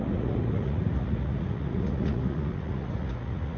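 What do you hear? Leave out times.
Road traffic going by steadily.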